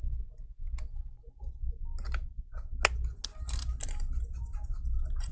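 Irregular light clicks and taps of a small screwdriver and tiny screws against a MacBook Air's battery and frame as the battery screws are put back in, over a steady low rumble.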